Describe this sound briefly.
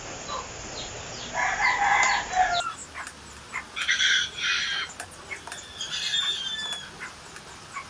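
Chickens calling.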